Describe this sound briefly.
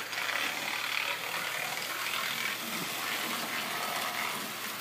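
Kato N scale PRR Mikado model locomotive and train running on the track, a faint steady whir and rattle of the small motor and wheels.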